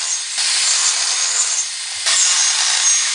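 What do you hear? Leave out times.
Table saw cutting wooden boards in a series of cuts.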